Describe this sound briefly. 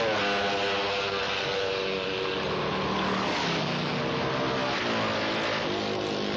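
Classic racing motorcycle engines running hard, the exhaust note rising and falling as bikes go past.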